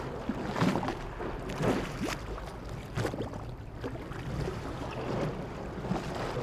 Lisbon, Portugal - Waves - World Listening Day 2015 - H2O
World Listening Day 2015 - waves splashing on water near Cais do Sodré harbour, Lisbon. Recorded in MS stereo with a Shure VP88 and a Tascam dr70-d.
Lisboa, Portugal, 19 July 2015, ~02:00